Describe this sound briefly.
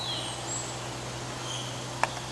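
Birds chirping and calling in short notes and falling whistles, over a steady low hum.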